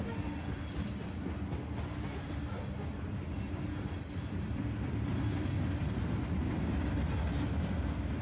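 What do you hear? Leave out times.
Freight train cars rolling past close by: a steady rumble of steel wheels on the rails.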